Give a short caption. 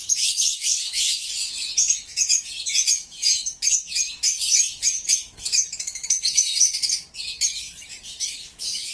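Birds chirping and chattering in rapid, high-pitched chirps, almost without pause, with a few short breaks along the way.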